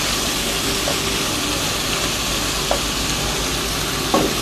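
Onions, tomatoes and spices sizzling steadily in oil and butter in a pot while being stirred, with a few light clicks.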